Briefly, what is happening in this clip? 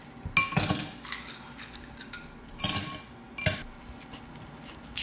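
Ice cubes dropped from a bowl into tall drinking glasses, clinking against the glass several times.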